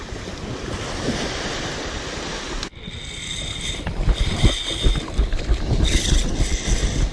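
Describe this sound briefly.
Beach surf washing around the legs of a wading angler, with wind on the microphone.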